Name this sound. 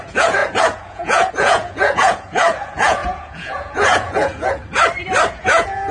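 dog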